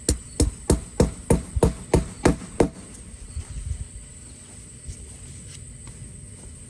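A hammer driving a tubing clip into the wooden side board of a raised garden bed, fastening drip-irrigation poly tubing: ten quick strikes about three a second, mostly growing louder, stopping about two and a half seconds in.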